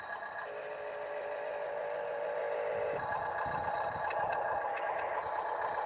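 Huina 1569 radio-controlled dump truck driving slowly over dirt, its motor and gearbox whining steadily and growing a little louder as it approaches, with light clicks and clatter.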